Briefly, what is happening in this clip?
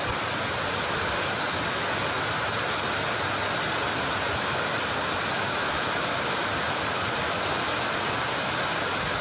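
Steady, even hiss that does not change, with no distinct sounds standing out from it.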